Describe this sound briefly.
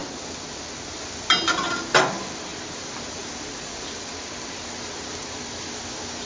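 Chicken, garlic and green onion sizzling in a dry steel wok with no oil, a steady hiss broken by a few single clacks of a metal wok spatula.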